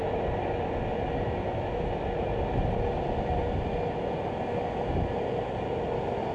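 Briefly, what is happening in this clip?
Steady mechanical rumble of crane machinery running while a lattice jib section is lifted.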